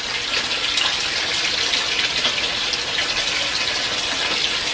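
Chicken sizzling on a barbecue grill: a steady hiss with faint scattered crackles.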